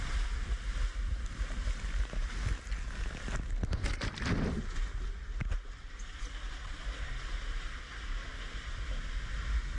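Wind buffeting the microphone over a steady rush of water from the waterpark's slides and pools, with a brief louder burst of noise about three and a half to four and a half seconds in.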